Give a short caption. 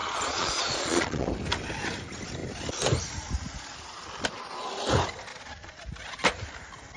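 HPI Savage XS Flux brushless RC monster truck running fast over asphalt, with a series of sharp knocks as its chassis and wheels hit the ground while it jumps and tumbles.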